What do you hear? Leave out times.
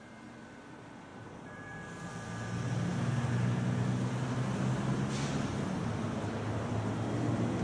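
Emergency vehicle siren wailing.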